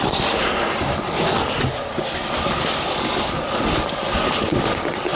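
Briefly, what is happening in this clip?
Footsteps over a floor littered with fallen plaster and debris.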